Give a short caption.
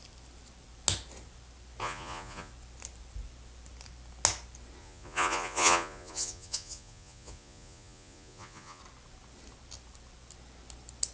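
Plastic Lego bricks being handled and pressed together by hand: scattered sharp clicks and snaps, with a few short clusters of rattling.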